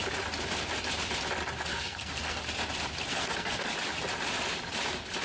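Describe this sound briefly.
Metal mesh utility wagon loaded with plastic buckets rattling and clattering as it is pulled over a rough dirt path.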